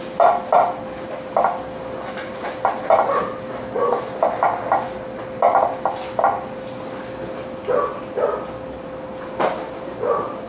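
Shih Tzus eating from their food bowls on a concrete floor: irregular clicks and clinks of teeth and food against the bowls, coming in loose clusters, with a faint steady tone underneath.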